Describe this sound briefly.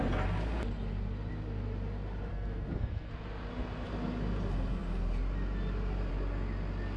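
Heavy vehicle engine running steadily while lumber is loaded onto a flatbed, its note shifting a few times.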